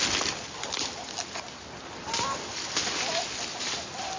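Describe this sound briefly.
Free-range chickens clucking faintly now and then.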